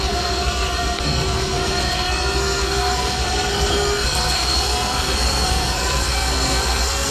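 LNG filling-station dispenser running as liquefied natural gas is pumped into a truck's tank: a steady hum and hiss with a low rumble underneath and a few faint steady tones.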